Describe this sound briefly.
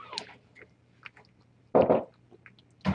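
Cat eating, with chewing and crunching in short bursts.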